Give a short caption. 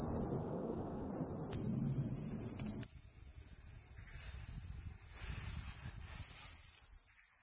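Steady, loud, high-pitched drone of an insect chorus in summer woodland.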